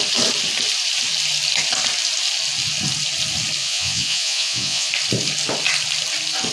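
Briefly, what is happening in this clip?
Tongkol fish pieces and chili paste sizzling in hot oil in a metal wok, with frequent sharp scrapes and clicks of a spatula stirring against the pan.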